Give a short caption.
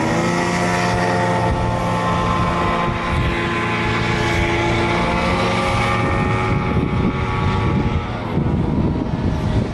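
40 hp Johnson two-stroke outboard motor running at speed.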